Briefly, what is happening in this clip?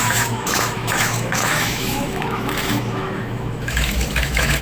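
Water running and splashing into a bowl of small tapioca pearls to rinse them, with a few sharper splashes.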